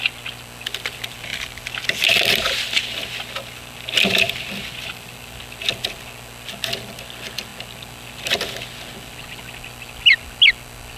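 Bird calls: four short, harsh calls a couple of seconds apart, then two quick, sharp high whistled chirps close together near the end.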